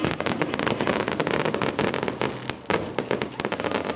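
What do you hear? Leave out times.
Fireworks display.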